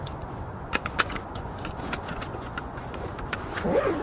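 Scattered light clicks and small knocks of camping gear being handled and packed, with a quick run of sharper clicks about a half to one seconds in.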